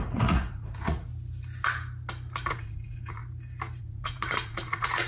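Hard clicks and knocks of stainless steel pistol magazines being picked up and handled: one sharp click a little under two seconds in, and a quick cluster of clicks near the end.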